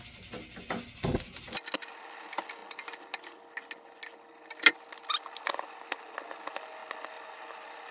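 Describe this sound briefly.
A wooden spoon stirring rice cakes and fish cakes in thick chilli sauce in a pot.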